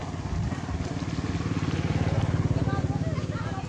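A small engine running with an even low pulse, building up to a peak two to three seconds in and then easing off, as if passing by. Short high squeaks start about three seconds in.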